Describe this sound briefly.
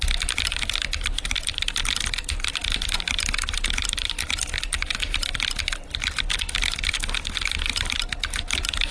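Fast continuous typing on a Drevo Joyeuse low-profile mechanical keyboard with Kailh Choc Red linear switches, a rapid run of keystroke clicks.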